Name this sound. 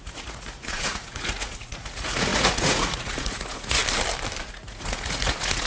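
tissue paper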